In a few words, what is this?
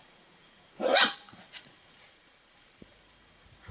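dog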